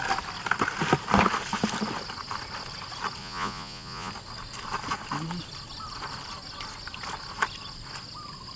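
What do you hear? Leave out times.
Insects trilling steadily, a high, fast-pulsing drone.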